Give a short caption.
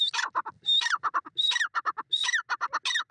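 Male grey francolin calling.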